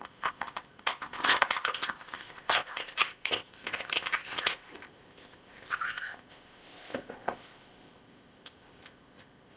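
Clear plastic blister packaging of ink cartridges being handled and pulled apart by hand: crinkling and crackling with clicks, loudest from about one to four seconds in, then a few shorter spells and scattered ticks.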